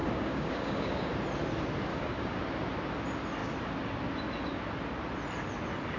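Steady rushing outdoor background noise, with faint high bird chirps a few times.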